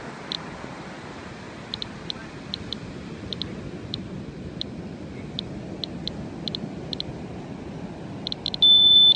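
Handheld Geiger counter clicking irregularly, about two to three short high clicks a second, over a steady rushing background. About eight and a half seconds in, its alarm gives one loud, steady, half-second beep, which signals a count rate above its threshold of three times background.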